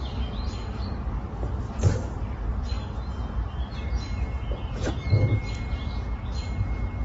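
A bird chirping faintly and repeatedly in short calls, with a thin held whistle in the middle. Two soft knocks, about one and a half and four and a half seconds in, come from fabric and pins being handled at the sewing table.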